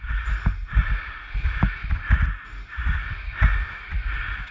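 Footsteps and gear rustling, picked up by a body-worn camera while walking: dull low thumps about twice a second, each with a light scuff.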